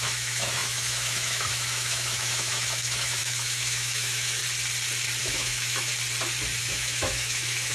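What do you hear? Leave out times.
Thin palomilla steak searing in very hot, smoking oil in a frying pan.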